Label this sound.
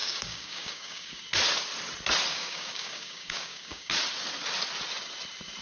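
machete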